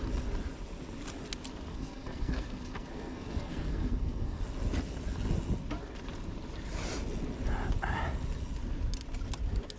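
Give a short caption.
Canyon Spectral full-suspension mountain bike rolling fast along a dirt forest singletrack.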